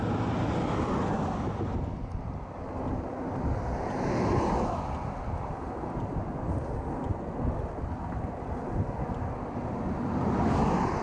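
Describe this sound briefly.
Wind rushing over the microphone of a camera on a moving e-bike, over a steady low road and tyre rumble. Several vehicles pass in the next lane, each swelling and fading.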